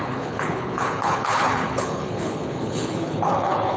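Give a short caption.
Chalk tapping and scraping on a chalkboard as it writes, in short irregular strokes with sharp clicks.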